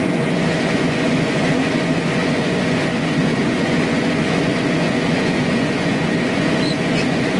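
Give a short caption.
Helicopter in steady flight heard from inside the cabin: a loud, unchanging engine and rotor drone with a thin steady whine above it.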